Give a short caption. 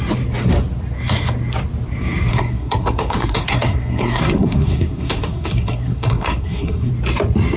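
Computer keyboard keys being pressed.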